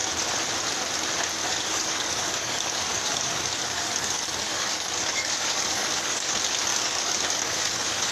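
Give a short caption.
Torrential wind-driven rain in a violent storm, pouring steadily and without let-up onto pavement and parked vehicles.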